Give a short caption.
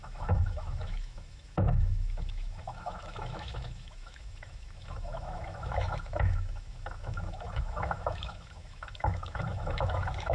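Kayak paddling: water splashing and swishing off the paddle blades in irregular strokes, broken by about eight sharp knocks.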